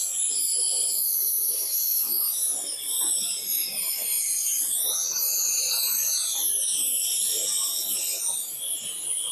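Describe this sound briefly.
A steady high hiss whose tone drifts slowly up and down, with faint light ticks beneath it.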